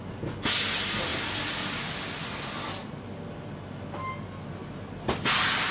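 Two sudden bursts of air hissing from a passenger train's air brakes, one about half a second in and another near the end, each fading away over about two seconds. Under them is the steady rumble of the coach running on the track.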